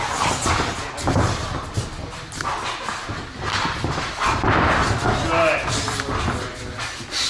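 A leather strap swung and slapping in sharp hits, one about a second in and a louder one about four and a half seconds in, amid shuffling on the ring canvas and brief voices.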